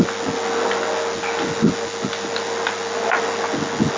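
Chalk knocking and tapping on a blackboard while writing: a few faint, irregular knocks and one sharper click near the end, over a steady hum.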